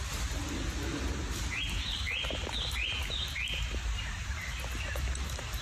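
About six short, high chirps in quick succession, starting about two seconds in and lasting about two seconds, over a steady low rumble.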